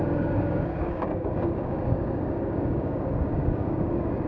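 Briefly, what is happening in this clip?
Cruiser motorcycle engine running at road speed under a low rumble.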